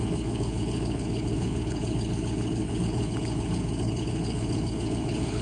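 1984 Lazy Daze motorhome's engine idling steadily.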